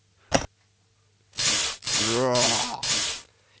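A sharp click of the laboratory switch being flipped about half a second in. About a second later comes a hissing buzz with a wavering pitch, broken twice, for about two seconds.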